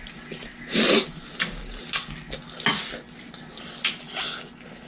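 White ceramic bowls and plates being handled on a table: a short noisy sound about a second in, then several sharp clicks and knocks of crockery.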